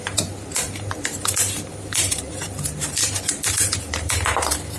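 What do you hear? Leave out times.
Foil seed packet being handled and snipped open with scissors: a run of small crinkles and blade clicks.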